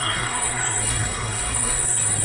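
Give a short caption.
Steady low background hum.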